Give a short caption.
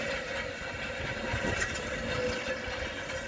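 Tractor engine running under a light load as it pulls a Wishek disc across ice, the disc blades clattering and scraping as they chip up the ice.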